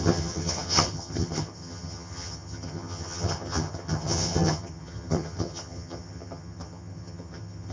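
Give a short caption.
Cardboard boxes being handled and opened on a wooden table: rustling and scraping cardboard with scattered knocks as the boxes are turned and set down.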